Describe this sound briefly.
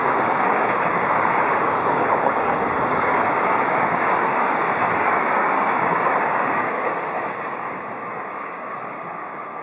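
EF65 electric locomotive and its container freight wagons passing close by, wheels rumbling on the rails.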